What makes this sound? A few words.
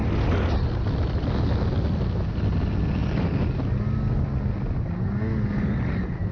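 snowmobile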